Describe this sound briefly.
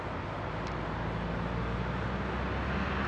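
Gottwald mobile harbour crane's power unit running in a steady drone while it works a clamshell grab.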